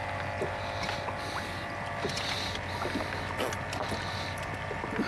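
Scattered light clicks and knocks from a freshly netted channel catfish and the landing net being handled on a boat while the hook is worked loose, over a steady low hum.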